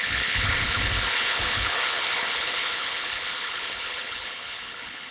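Compressed air hissing out of a hand-pump garden pressure sprayer as its pressure is let out, the steady hiss fading away as the tank empties.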